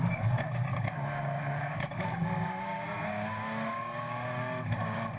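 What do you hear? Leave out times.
BMW M3 race car's engine under hard acceleration, heard from inside the cockpit.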